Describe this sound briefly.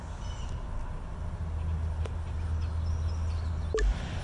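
Outdoor roadside ambience.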